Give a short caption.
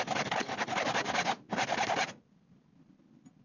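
Hacksaw blade in a homemade rebar frame sawing through a wooden stick.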